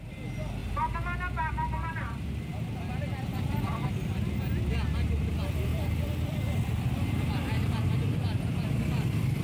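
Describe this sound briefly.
Steady low rumble of dense, slow road traffic: motorcycle and car engines idling and creeping through a checkpoint queue.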